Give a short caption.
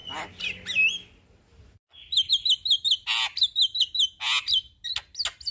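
Male Javan myna singing in long rolling runs of rapid repeated harsh notes, mixed with squawky whistled calls, broken by short pauses.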